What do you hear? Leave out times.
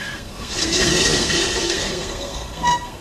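Gas stove burner lit on high.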